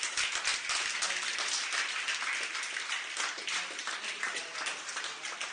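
Small audience applauding steadily with dense clapping, easing slightly near the end.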